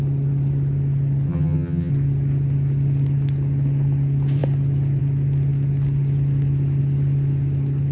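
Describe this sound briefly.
A freshly match-lit tinder bundle of dry grass and leaves smouldering, with faint scattered crackles and ticks, over a steady low hum.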